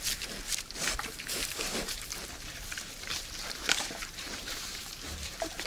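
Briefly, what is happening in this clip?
A group of wild boars feeding at a bait pile: a dense, irregular run of short crunching and rustling clicks.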